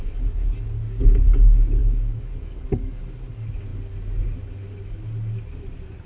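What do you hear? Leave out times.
Sounds aboard a small aluminium fishing boat while casting.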